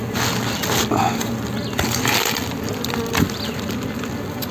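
Bees buzzing in a steady hum around their nest as it is disturbed for its honey. Over it come a few sharp crackles of dry debris as hands rummage in the tree hollow, the loudest a little after two seconds in.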